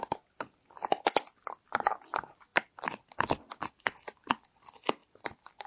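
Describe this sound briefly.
Labrador retriever chewing dried shark-cartilage treats close to a microphone: irregular crisp crunches and bites in clusters, with brief pauses between them.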